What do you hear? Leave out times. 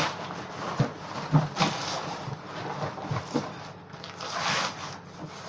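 Inflatable life raft fabric rustling and swishing as it is handled and unfolded, in several long swishes with a few light knocks.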